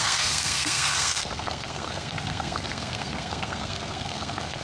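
Mutton frying in a clay pot, sizzling as it is stirred with a slotted ladle. About one and a half seconds in, the sizzle cuts off sharply, leaving a fainter hiss with scattered small crackles.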